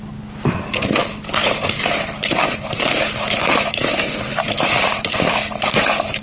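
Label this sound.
dough kneading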